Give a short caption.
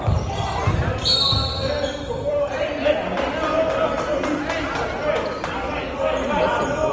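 A basketball being dribbled and bouncing on a hardwood gym floor, with indistinct shouting and chatter of players and onlookers echoing in the large gym.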